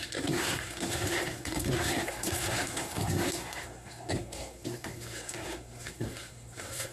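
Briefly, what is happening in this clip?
A metal utensil scraping and tapping against a dish as butter is spread.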